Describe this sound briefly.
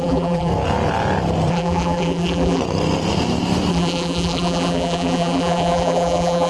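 Engines of racing lawn tractors running hard as the mowers pass close by one after another, the pitch rising and falling slightly with the throttle.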